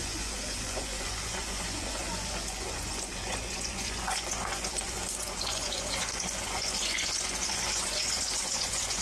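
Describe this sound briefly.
Samosas deep-frying in hot oil.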